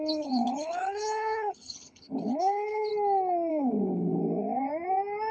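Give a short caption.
A cat caterwauling: two long, drawn-out yowls that swing up and down in pitch.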